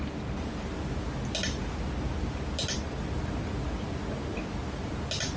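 Three faint computer mouse clicks, each a quick double tick, about a second or more apart, over near silence.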